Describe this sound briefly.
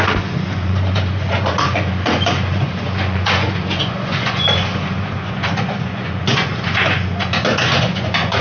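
Irregular clicks and clatters of plastic parts being handled and pressed together as the washing machine's clutch cam set and its spring are fitted onto the drive shaft, over a steady low hum.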